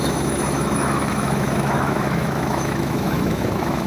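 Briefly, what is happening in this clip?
Helicopter rotor and turbine running loud and steady as it lifts off from the helipad and flies away.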